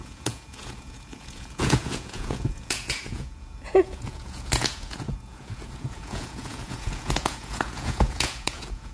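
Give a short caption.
Plastic bubble wrap crinkling and crackling as a dog plays with it, in irregular bursts of sharp crackles with quieter gaps between.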